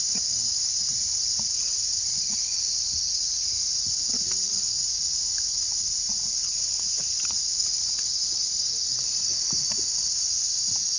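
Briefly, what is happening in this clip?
Steady high-pitched drone of insects.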